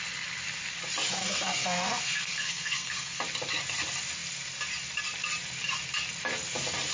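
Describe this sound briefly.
Minced garlic sizzling in oil and butter in a wok as it is sautéed until fragrant, with scattered clicks and scrapes of the spatula against the pan as it is stirred.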